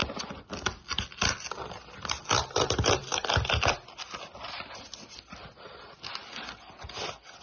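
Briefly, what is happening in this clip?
Paper and cardboard unboxing noises.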